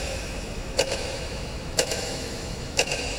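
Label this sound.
ticking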